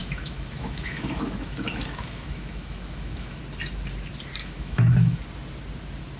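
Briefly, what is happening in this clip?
Hot water trickling and dripping from a jug into a plastic bowl of torn newspaper pieces, soaking the paper, with a few knocks.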